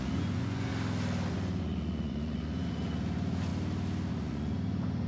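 Harley-Davidson Road King's V-twin engine running at a steady pace as the motorcycle rides along the road, with light wind and road noise.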